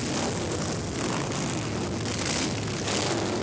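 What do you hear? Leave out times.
A stream of cruiser motorcycles riding past close by, many engines running at once.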